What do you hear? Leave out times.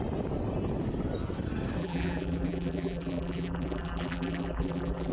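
Steady rumbling background noise.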